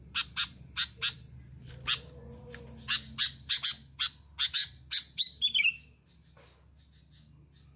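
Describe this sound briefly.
Sooty-headed bulbul (kutilang) calling: scattered groups of sharp chirps, several ending in a short falling note.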